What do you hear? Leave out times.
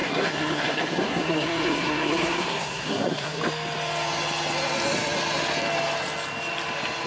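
Caterpillar 289D compact track loader's diesel engine running steadily under load while it pushes into a pile of pit run gravel and dirt. A hydraulic whine comes and goes over the engine, with scattered knocks and scrapes from the bucket and tracks on rock.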